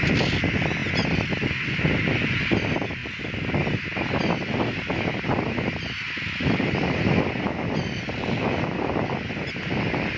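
A large black-headed gull breeding colony in the air, calling all together in a dense, unbroken chorus, with a few single calls standing out above it. These are the alarm calls of a colony put up by people walking among the nests. Gusty wind buffets the microphone underneath.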